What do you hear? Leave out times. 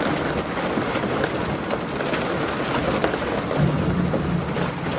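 Steady rain falling, a dense patter of drops.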